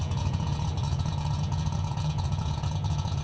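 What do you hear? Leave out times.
Fox-body Ford Mustang drag car's engine idling steadily and loud on the strip.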